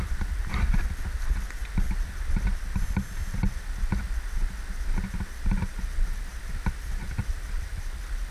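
A hiker's footsteps on a stony mountain trail, a steady walking rhythm of about two steps a second, over a low steady rumble.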